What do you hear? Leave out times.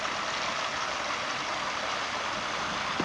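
Steady rush of flowing water.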